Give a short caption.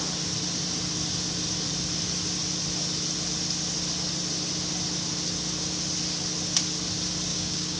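Sliced onions sizzling steadily in hot oil as they deep-fry, just beginning to brown, over a faint low steady hum.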